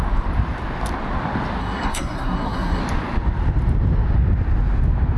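Wind buffeting an action camera's microphone, a loud, uneven low rumble. A broader rushing noise swells in the first half and fades about three seconds in, with a few faint clicks.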